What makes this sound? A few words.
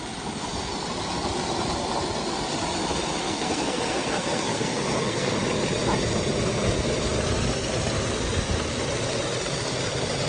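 street noise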